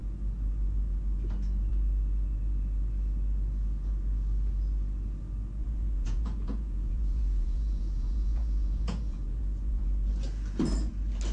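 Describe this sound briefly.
Low, steady rumble in the cab of a VIRM double-deck electric train as it rolls slowly into a station platform and comes to a stop.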